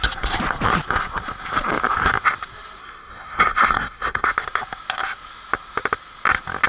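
Irregular scraping and rustling broken by sharp clicks, bunched together about three and a half seconds in and again in a tight run of louder clicks near the end.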